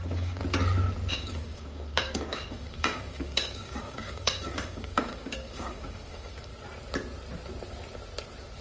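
Sliced onions frying in oil in a pressure cooker, sizzling faintly while a steel spoon stirs them, with frequent scrapes and clinks of the spoon against the pot that thin out over the last few seconds.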